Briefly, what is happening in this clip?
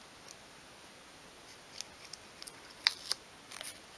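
Paper masking tape being handled and pressed down by fingers around a small wooden model boat hull: scattered faint crackles and rustles.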